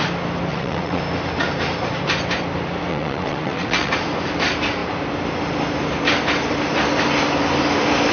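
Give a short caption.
JR DD51 diesel-hydraulic locomotive passing with a container freight train, its engines running with a steady drone.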